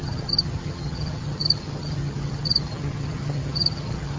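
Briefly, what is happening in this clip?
Steady low outdoor rumble with an aircraft passing over.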